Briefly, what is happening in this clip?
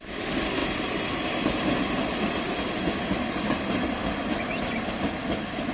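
Two-car Noto Railway diesel railcar train running past, a steady sound of engine and wheels on rail.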